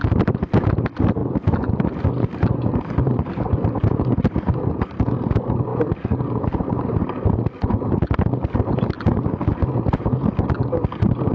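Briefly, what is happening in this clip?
Wind buffeting the microphone of a bike-mounted action camera while a cyclocross bike rides over bumpy grass, with a constant clatter of knocks and rattles from the bike.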